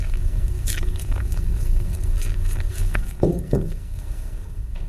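Water swirling and sloshing in a glass carafe turned by hand, with small clicks and crackles, then the carafe set down on a desk with a couple of dull knocks about three seconds in.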